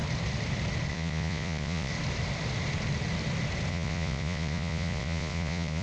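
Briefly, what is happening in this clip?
Flex-wing microlight trike in flight: its pusher-propeller engine runs steadily under a constant rush of wind on the wing-mounted microphone. A thin high whine cuts out and returns several times.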